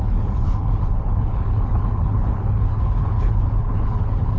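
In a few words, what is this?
car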